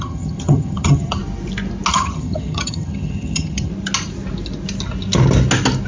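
Stainless-steel spätzle press clinking and knocking against a steel pot as dough is pressed through it, with scattered metal knocks and two louder bursts of clatter near the end. A steady low hum runs underneath.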